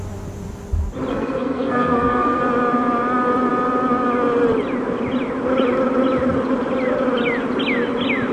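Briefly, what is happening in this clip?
Honeybees buzzing as they forage among shrub blossoms.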